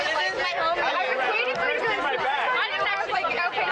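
Several people talking over one another: lively, overlapping conversation in a small group, with more voices in the background.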